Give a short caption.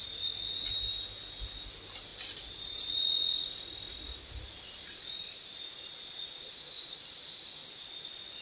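Forest insect chorus: a steady, high, dense chirring of many insects.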